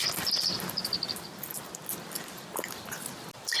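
Fingers dragging through loose garden soil to draw a shallow planting trench: faint scraping and crunching, mostly in the first second or so, then near quiet.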